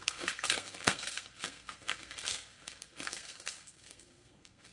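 Foil wrapper of a trading-card pack crinkling as it is pulled open by hand, a quick run of crackles that dies away near the end.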